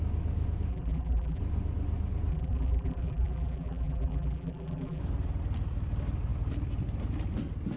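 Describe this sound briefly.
U445 DT tractor's diesel engine running steadily to drive a PTO screw-cone log splitter.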